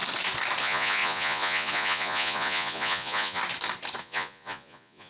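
Audience applauding, thinning to a few scattered claps near the end and dying away.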